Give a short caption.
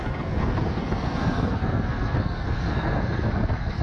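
LNER Class A4 steam locomotive 60009 running along the line at speed: a loud, steady rush of running noise with irregular clatter of the wheels on the track.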